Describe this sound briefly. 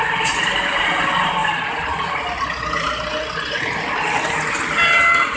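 Sonking SK-100D wheel loader's Yunnei YN38GBZ turbo diesel engine running while working.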